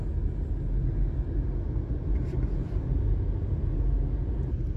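Car driving along a narrow lane with a rough, broken road surface, heard from inside the cabin: a steady low rumble of tyres on the road and the engine.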